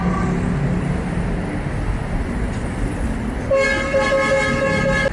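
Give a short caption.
Steady road traffic noise from passing cars, vans and motorcycles.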